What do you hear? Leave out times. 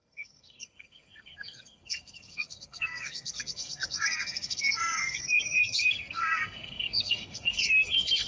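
Several songbirds singing.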